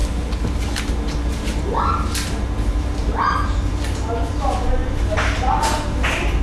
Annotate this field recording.
Gravação do ambiente doméstico com outros sons das casas vizinhas e pessoas na rua.